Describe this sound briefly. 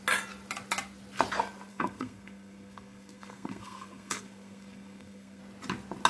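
A spoon scraping and knocking against a frying pan as thick fried gongura chutney is scooped out into a bowl.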